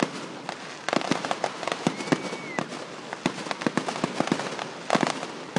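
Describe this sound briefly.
Fireworks display.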